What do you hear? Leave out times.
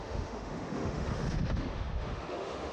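Small waves breaking and washing over shoreline rocks, with wind buffeting the microphone.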